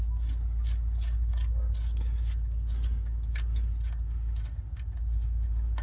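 Drain plug on a Chevrolet 5.3L LS engine's oil pan being unscrewed by hand, giving scattered light metallic clicks and scrapes from the threads, over a steady low hum.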